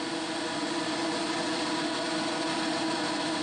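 Hobby spray booth's extractor fan running steadily: an even whoosh of air with a constant motor hum, growing slightly louder.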